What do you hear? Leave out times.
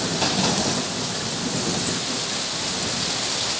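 Mumbai suburban local electric train running past.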